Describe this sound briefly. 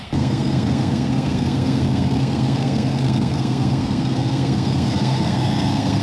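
Alcohol-fuelled super modified pulling tractor engines idling.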